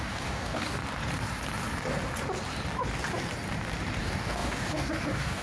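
Young chickens clucking softly while foraging: a dozen or so short, scattered clucks over a steady faint background hiss.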